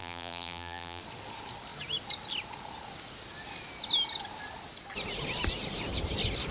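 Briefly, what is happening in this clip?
Outdoor ambience of many small birds chirping, over a low wind rumble.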